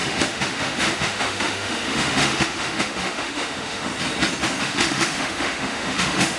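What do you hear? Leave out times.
Amtrak passenger train passing.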